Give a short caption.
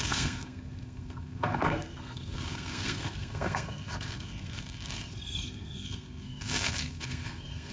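Handling of a CD album's paper packaging and plastic wrap: scattered soft rustles and crinkles.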